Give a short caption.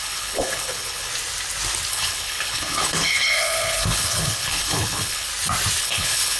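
Chicken, green beans and onion rings sizzling in a stainless steel frying pan as they are stirred with metal tongs and a slotted spatula, with scrapes and sharp knocks of the utensils on the pan.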